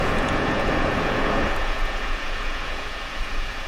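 Steady background hiss with a low rumble, picked up by a dialogue microphone with the CEDAR sdnx noise suppression set to 0 dB of attenuation, so the noise is unprocessed. About two seconds in the low rumble thins out as the suppression is turned up.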